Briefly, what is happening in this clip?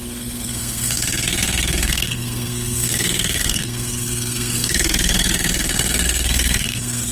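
Pneumatic engraving handpiece (air graver) buzzing as it cuts scrollwork into a polished metal door handle.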